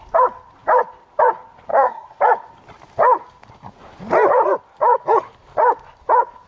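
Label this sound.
dog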